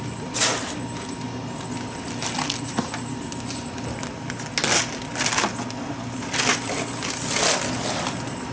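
Clear plastic zipper bags crinkling as they are handled and packed into a plastic ice cooler, in several short rustling bursts over a low steady hum.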